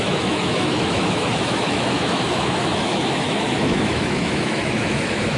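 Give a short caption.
Steady, loud rushing of a fast brown river's water close to the microphone, with no breaks or changes.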